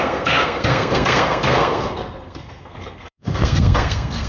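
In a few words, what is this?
hammer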